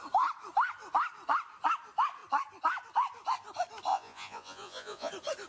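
A man's voice making short rising calls in a fast, even rhythm, about three a second, without words.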